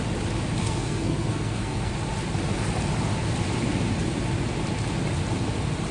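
Swimmers splashing through freestyle laps in an indoor pool: a steady wash of churning water.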